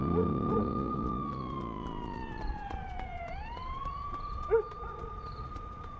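Emergency vehicle siren wailing: it rises, holds, slides slowly down, then rises and holds again before falling away near the end. A vehicle engine revs up briefly at the start, and there are a few knocks, the loudest about four and a half seconds in.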